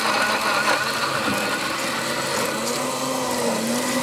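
Countertop blender motor running steadily at speed, whirring as it purées a salsa of tomatoes, rehydrated ancho chilli and herbs.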